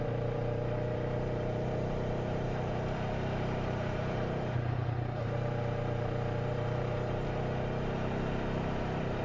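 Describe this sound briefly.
Honda Rebel 500's parallel-twin engine running steadily under way.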